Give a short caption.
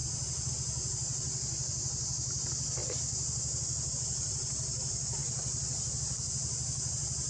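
Steady high-pitched drone of an insect chorus over a steady low rumble, with a few faint clicks.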